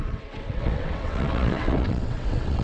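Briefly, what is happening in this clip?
Heavy wind buffeting on the microphone of a camera riding on a moving mountain bike, with a low rumble underneath.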